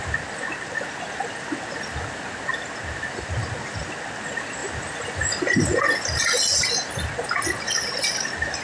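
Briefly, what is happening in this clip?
Steady faint rush of a wide, muddy river flowing past rocks.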